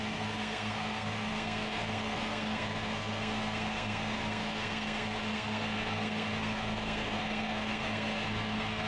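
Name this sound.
hum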